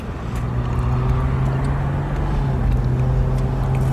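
Car driving, heard from inside the cabin: a steady low engine hum sets in about half a second in, over a constant rumble of road noise.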